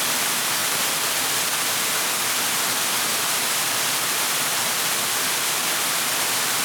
Soundscapes > Other
A morning recording at Teggnose Reservoir, Peak District.
water, spillway, flow, reservoir, resevoir